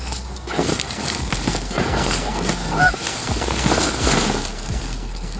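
A few short goose honks about three seconds in, over rustling and knocking noises.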